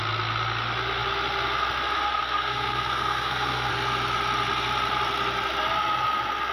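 A 640 tractor's diesel engine running steadily under load while its PTO-driven rotavator tills the soil. The sound is a low drone with a constant high whine above it, growing slightly louder as the tractor comes close.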